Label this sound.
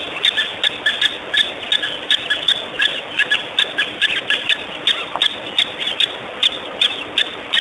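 animal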